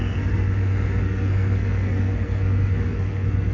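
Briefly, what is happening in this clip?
Inside a Toei 5500 series train car standing at a station: a steady low hum from the car, with heavy rain crackling and ticking on the car's body and windows.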